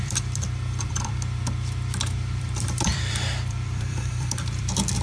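Scattered small clicks and ticks of needle-nose pliers gripping and bending stiff 12-gauge copper wire into a hook for an outlet's screw terminal. The loudest click comes about three seconds in, and a steady low hum runs underneath.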